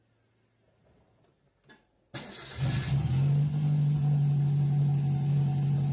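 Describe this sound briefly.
Car petrol engine started: a few ignition-key clicks.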